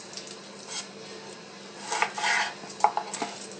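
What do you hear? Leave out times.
Chef's knife knocking on a bamboo cutting board as a brown onion is sliced: a few sharp knocks.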